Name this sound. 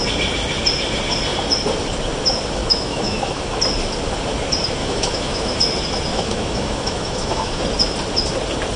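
animal chirp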